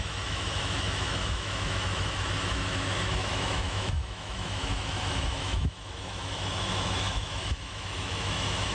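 Loud, steady rumbling noise with a deep low hum under it, dipping briefly a few times.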